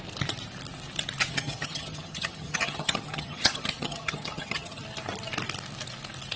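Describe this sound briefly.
Egg frying in oil in a wok with chopped shallots and garlic, a metal spatula scraping and tapping against the wok.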